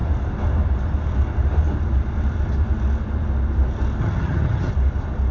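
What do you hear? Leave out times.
Diesel railcar running along the line, heard from inside the cab: a steady low engine rumble with the noise of the wheels on the rails.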